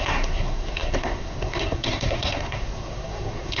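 Computer keyboard being typed on slowly, key clicks coming irregularly a couple of times a second, as a first name is entered. A faint low hum runs underneath.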